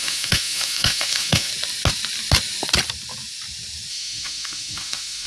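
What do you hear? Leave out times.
Outdoor ambience: a steady high hiss.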